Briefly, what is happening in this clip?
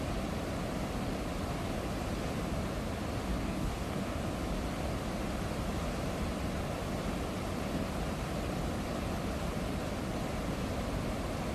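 Floodwater pouring through Paldang Dam's open spillway gates and churning below them, a steady, loud roar of rushing water. The gates have been opened to lower the reservoir after heavy rain.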